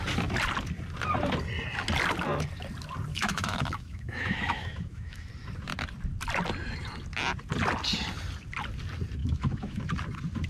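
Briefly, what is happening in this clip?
Water splashing and slapping at the side of a small aluminium boat as a hooked stingray is brought up to the surface beside it, with irregular sharp knocks and splashes over a steady low rumble of wind and water.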